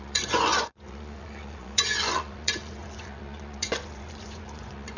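Spoon stirring and scraping thick onion-and-curd masala around a metal pot, in a few short scrapes over a steady low hum. The sound drops out for an instant about a second in.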